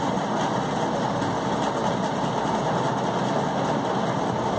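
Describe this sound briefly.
Steady mechanical drone, unbroken, with its level dipping briefly a few times.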